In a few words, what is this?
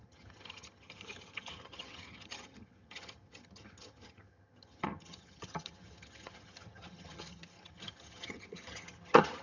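aluminium foil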